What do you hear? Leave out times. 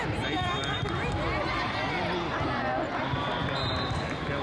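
Busy indoor volleyball hall: many overlapping voices of players and spectators, with volleyballs bouncing and thudding on the hard court floor and frequent short high squeaks of sneakers, plus a few sharper thuds of balls being hit.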